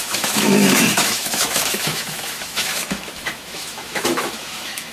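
Cardboard box handled: flaps rustled shut and the box pushed down into a larger carton about a second in, followed by a few light knocks and footsteps.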